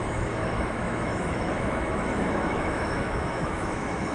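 Boeing 737-800's CFM56-7B turbofan engines running at takeoff thrust during the takeoff roll, heard as a steady, even noise.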